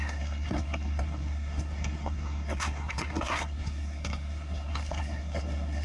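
Arabian mare slurping soaked alfalfa pellets from a tub of water: wet sloshing and lip splashes in irregular bursts, most around the middle, with one sharp knock about half a second in over a steady low hum.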